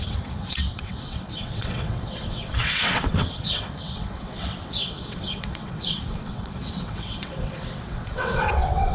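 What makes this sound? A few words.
screwdriver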